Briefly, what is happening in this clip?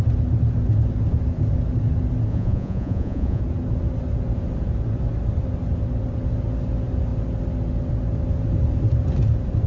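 Steady low rumble of a car cruising at highway speed, heard from inside the cabin, with tyre and road noise to the fore.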